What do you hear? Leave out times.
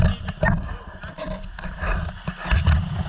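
Surf washing over rocks and wind rumbling in uneven gusts on a close action-camera microphone, with many sharp clicks and knocks of handling near the mic.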